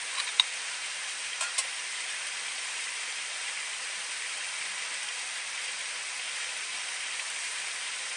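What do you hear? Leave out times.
Steady hiss of flowing river water.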